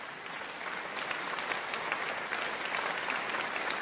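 Audience applauding, many hands clapping, growing louder over the first second and then holding steady.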